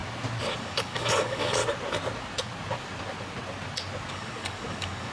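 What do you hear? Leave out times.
Close-up eating sounds: a person slurping sauced mushroom strips off chopsticks.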